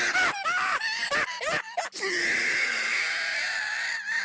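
A man laughing hard: high-pitched, wheezy laughter, first in short squeaky yelps, then a long breathy wheeze from about two seconds in, with squeaks again near the end.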